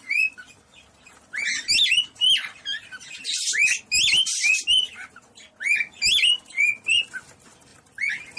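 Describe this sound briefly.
Cockatiels making their mating calls.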